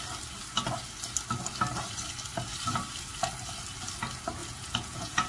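Chopped onions sizzling in hot oil in a nonstick saucepan, stirred with a wooden spoon that knocks and scrapes against the pan in irregular taps.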